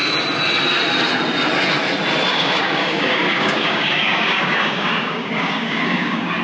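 Aircraft passing overhead: a loud rushing noise that swells to a peak about halfway through and then eases, with a high whine slowly falling in pitch.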